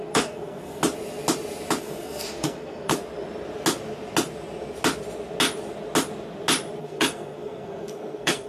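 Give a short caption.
Hand hammer striking a red-hot doubled steel bar on a steel anvil block while shaping a forged knot.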